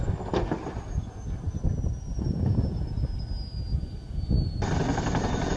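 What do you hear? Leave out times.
CH-47 Chinook tandem-rotor helicopter running on the ground with steady rotor chop.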